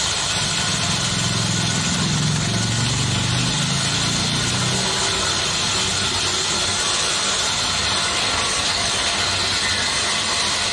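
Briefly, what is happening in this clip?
Wood lathe running steadily while a hand-held turning tool cuts into the spinning wooden spindle, a continuous scraping hiss of the cut over the machine's hum.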